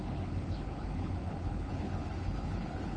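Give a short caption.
Steady low outdoor rumble, with a few faint short high ticks scattered through it.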